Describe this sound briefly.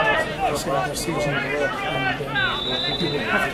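Several voices talking at once in a steady murmur of overlapping conversation, with no single clear speaker.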